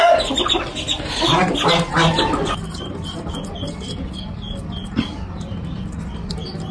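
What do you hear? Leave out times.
Domestic chickens calling: hens clucking.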